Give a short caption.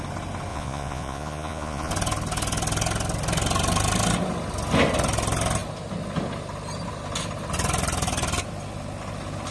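Diesel engines of a Swaraj 744 FE tractor and a JCB backhoe loader running steadily at low revs.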